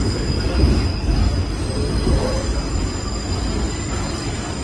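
R46 subway car running, heard from inside the car: a steady rumble of wheels on the track with a faint, steady high-pitched tone above it.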